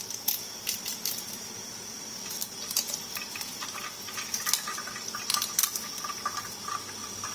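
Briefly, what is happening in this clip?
An egg frying in hot oil in a pan: a steady sizzle with many scattered pops and crackles of spattering oil.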